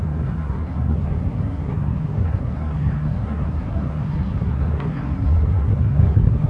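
Outdoor ambience: a steady low rumble with a few faint, high bird chirps over it.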